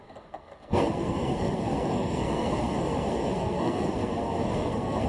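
Hot air balloon propane burner firing: a steady roar that starts suddenly about half a second in and holds.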